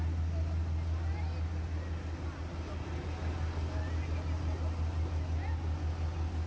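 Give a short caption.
Fire truck engine running with a steady low drone.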